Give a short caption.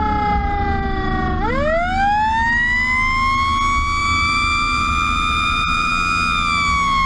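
Pierce fire truck's mechanical siren winding up and coasting down in long slow glides, repeated several times over the steady rumble of the truck's engine.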